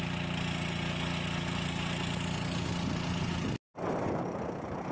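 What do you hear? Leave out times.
A wooden motorboat's engine running steadily while the boat is underway, a continuous low hum.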